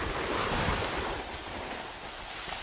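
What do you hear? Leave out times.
Wind buffeting a GoPro's microphone while riding down a ski slope, with the steady hiss and scrape of snow under the rider, rising and falling in gusty rumbles.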